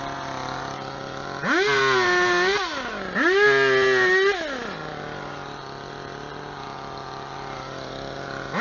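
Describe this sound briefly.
Petrol chainsaw idling, with about seven short bursts of full throttle as it cuts into tree-stump roots, each rev jumping up in pitch and dropping back to idle. It is a rented saw whose chain the user finds cuts very poorly, charring the cut and throwing sparks.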